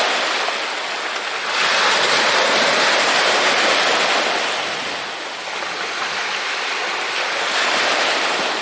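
Sea waves washing against a rocky shore, the surf swelling and easing off in slow surges. A brief knock near the end.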